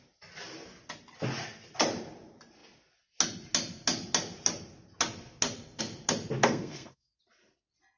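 Hammer driving a small nail to fix an aluminium window frame into the wall opening: a few spaced blows, then after a short pause a fast run of a dozen or so blows, about three a second, before it stops.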